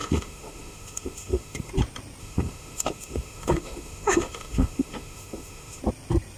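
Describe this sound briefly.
Whole cucumbers packed by hand into a glass jar: irregular light knocks and taps of cucumbers against the glass and against each other.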